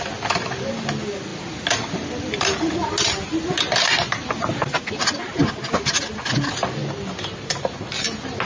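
Irregular light clicks and taps of a screwdriver and hands on the metal cylinder and parts of a stripped-down 72 cc chainsaw, with a quick cluster of sharper clinks about three and a half seconds in and again near the end.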